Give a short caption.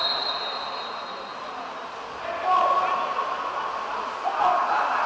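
Voices calling and shouting in a large indoor swimming-pool hall during a water polo game.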